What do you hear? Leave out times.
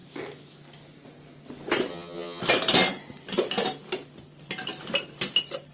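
Dishes and food containers clattering and clinking as they are handled and packed into a bag.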